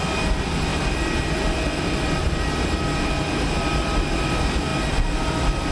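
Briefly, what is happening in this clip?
Steady low rumble with a constant high whine from the machinery around a parked Airbus A321 airliner at its jet-bridge door.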